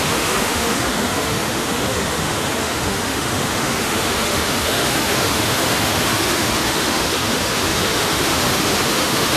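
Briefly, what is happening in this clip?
Steady rushing noise, even in level, with no distinct events in it.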